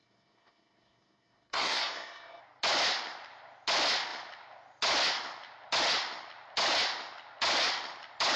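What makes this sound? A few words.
pistol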